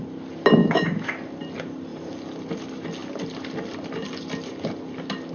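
Silicone balloon whisk beating runny cheesecake batter in a glass bowl: wet swishing with quick light ticks of the whisk against the glass, and a louder clatter about half a second in. A steady low hum runs underneath.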